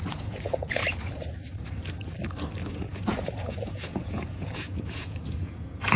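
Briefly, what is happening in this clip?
Newborn French Bulldog puppy suckling at its mother's teat: rapid wet sucking and smacking.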